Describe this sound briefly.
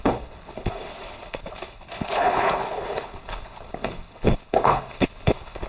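Laptop bottom cover being pried off by hand.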